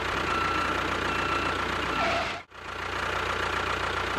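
Steady mechanical running noise like a small engine or motor, with a faint thin whine over it. It cuts out abruptly about two and a half seconds in and starts again at once.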